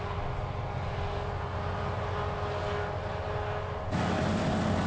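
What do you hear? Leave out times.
Claas Lexion 8900 combine harvester running under load while harvesting grain: a steady drone of engine and threshing machinery with several steady engine tones.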